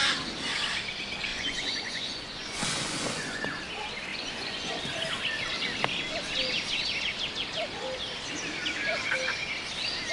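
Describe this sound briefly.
Mixed wild birdsong: several birds chirping and trilling together.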